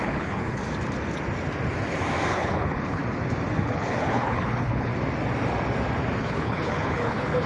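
Busy city street ambience: a steady hum of road traffic with wind on the microphone and faint voices, and a short tone near the end.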